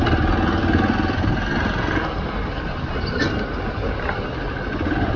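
Steady engine and road noise from a moving vehicle driving past a bus close alongside, with a heavy low rumble.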